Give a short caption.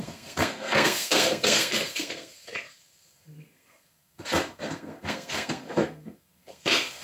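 Kitchen clatter: scattered knocks and clicks of handled utensils and a cupboard, with short pauses.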